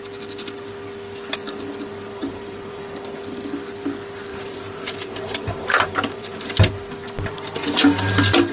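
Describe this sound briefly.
Scattered clicks and scrapes of a screwdriver and small parts against the metal terminal box of a three-phase electric motor, over a faint steady hum.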